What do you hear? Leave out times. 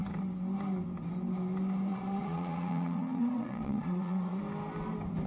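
Mazda MX-5 ND's four-cylinder engine heard from inside the cabin, revving up and dropping back again and again as the car is driven hard between the cones of a slalom course.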